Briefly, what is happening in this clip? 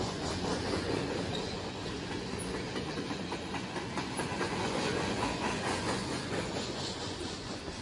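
Mixed freight cars of a CSX manifest train (covered hoppers, tank cars) rolling past at track side.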